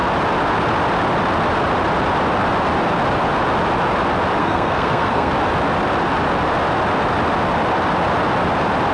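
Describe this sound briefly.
Steady rush of wind and engine-propeller noise from a Cessna 172 in level flight, heard through a camera mounted outside on the wing; an even, unchanging roar.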